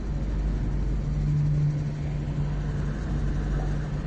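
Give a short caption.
MTR Island Line Q-Train, a CRRC Qingdao Sifang-built metro train, moving along the platform behind the screen doors. It gives a steady low rumble of wheels and running gear with a low motor hum that comes and goes.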